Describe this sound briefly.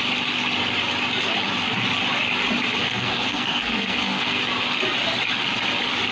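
Fish pieces shallow-frying in hot oil in a wok, a steady sizzle, with a few sharp clicks as metal tongs turn the pieces.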